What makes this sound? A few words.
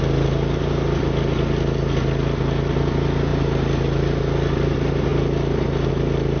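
tractor engine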